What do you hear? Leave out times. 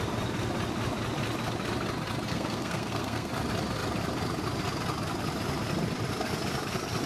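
Class 50 diesel-electric locomotive's English Electric 16-cylinder engine working hard as the train pulls away and gathers speed. A high whine rises steadily in pitch throughout.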